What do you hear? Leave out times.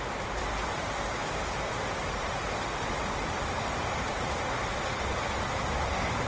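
Steady rain falling on a street and pavement.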